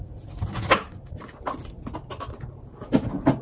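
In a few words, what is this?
knife chopping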